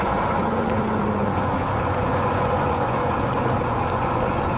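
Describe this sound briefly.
Steady, loud rushing noise and hum of a road bicycle moving fast, picked up by a bike-mounted camera.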